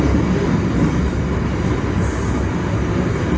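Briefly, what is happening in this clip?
Commuter train running along the track, heard from inside its rear cab: a steady noise of the train in motion.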